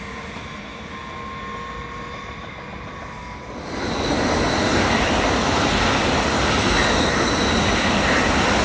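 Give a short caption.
A train running past on the station tracks.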